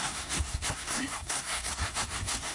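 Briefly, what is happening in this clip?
Steel shovels scraping and scooping through a wet cement-and-sand mix on the ground, as it is mixed by hand: a quick, uneven run of gritty scrapes.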